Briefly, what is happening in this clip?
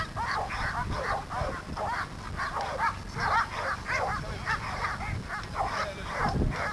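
Several dogs barking over and over.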